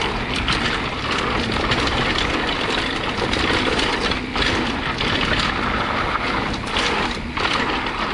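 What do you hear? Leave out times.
Downhill mountain bike rolling over a dirt trail.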